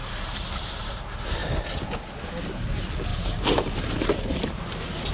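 Wind buffeting the microphone in a low, uneven rumble, with a few brief faint background sounds.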